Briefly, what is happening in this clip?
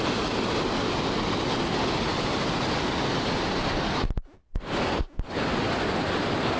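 Huka Falls rapids: white water rushing through the narrow rock gorge, loud and steady.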